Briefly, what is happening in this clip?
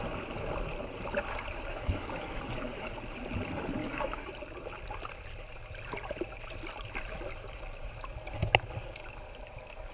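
Muffled underwater noise picked up by a camera held below the surface.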